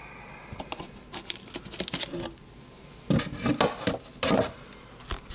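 Handling noise from the wooden case and hinged frame of an antique Edison mimeograph: a scattered run of light clicks and knocks, with a sharper knock about three and a half seconds in.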